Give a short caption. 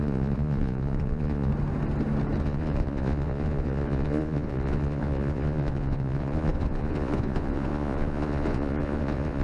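Turbocharged Honda B16 four-cylinder at full throttle under boost, heard from inside the cabin.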